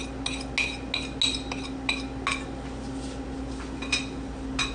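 A metal utensil clinking and tapping against a small dish while seasoning is knocked and scraped out of it. There are about eight quick, sharp, ringing clinks in the first two and a half seconds, then two more near the end.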